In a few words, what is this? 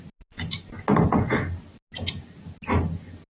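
clicks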